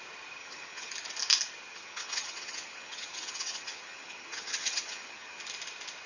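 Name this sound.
lens aperture ring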